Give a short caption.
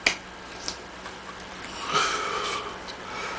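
Thin latex rubber mask being handled: a few scattered soft clicks and taps.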